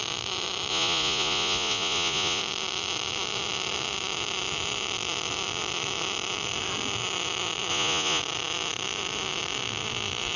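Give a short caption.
CO2-shielded MIG welding arc, solid ER70S-6 wire, running one continuous bead pushed forehand: a steady sizzling hiss.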